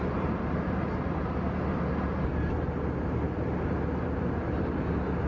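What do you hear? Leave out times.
Jet airliner cabin noise in cruise flight: a steady, even rush of engine and airflow noise with a constant low hum.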